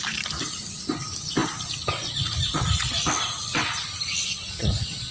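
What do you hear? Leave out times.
Footsteps and rustling among potted seedlings and dry fallen leaves: irregular soft knocks and clicks, with a few heavier low thumps.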